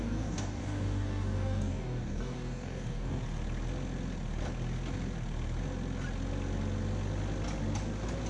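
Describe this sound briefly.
Engine of a Knikmops KM 180 TE articulated mini loader running steadily, its pitch rising and falling as the hydraulics work the boom and tree clamp handling logs.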